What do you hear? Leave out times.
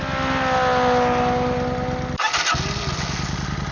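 An engine runs steadily on site.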